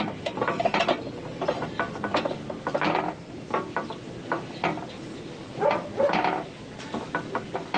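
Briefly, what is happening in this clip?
Metal parts of a homemade welding clamp jig clinking and knocking as it is handled and adjusted, in irregular runs of rapid clinks with short metallic ringing.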